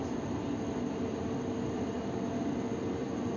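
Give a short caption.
Locomotive running through a rail tunnel, heard from inside its cab: a steady, even rumble with a constant droning hum.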